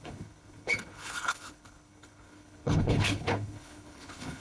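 A few light clicks, then a heavier dull knock about two and a half seconds in, followed by a few softer knocks.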